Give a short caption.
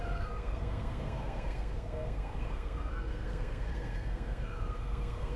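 A fire engine's siren wails, heard from inside the cab of a 2010 Pierce Velocity pumper running on a call.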